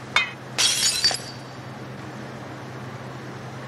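Laboratory glassware clinking: one sharp chink about a third of a second in, then a brief bright clatter of glass around a second in. A low steady hum runs underneath.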